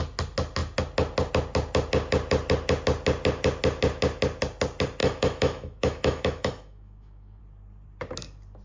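Toy plastic hammer rapidly tapping a plastic chisel into a chalky dinosaur-egg dig kit to chip it open, about five even taps a second, stopping about seven seconds in. Two brief softer noises follow near the end.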